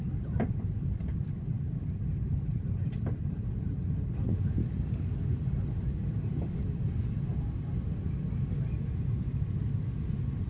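Steady low rumble of an Airbus A380's cabin as the jet taxis, with a few faint clicks. A baby starts to cry right at the end.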